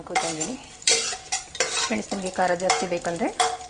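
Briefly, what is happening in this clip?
Metal spoon stirring and scraping around the bottom of an aluminium pressure cooker: repeated scrapes, many with a pitched, wavering squeal, and light clinks. Spices and green chillies fry in the oil underneath with a light sizzle.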